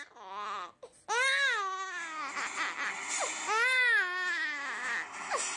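Young infant crying: a series of loud wails about a second long, each rising and then falling in pitch, with short breaths between them.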